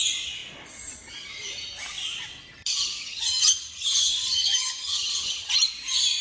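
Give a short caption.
A flock of rainbow lorikeets calling, with many shrill, high-pitched squawks and chatter overlapping without pause.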